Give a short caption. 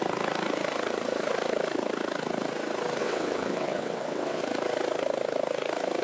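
Medical rescue helicopter flying low overhead, its rotor and turbine loud and close.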